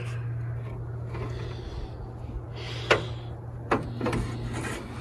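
Hands working a car's quarter-window glass and its metal window channel, with faint rubbing and two sharp clicks a little under a second apart past the middle, over a steady low hum.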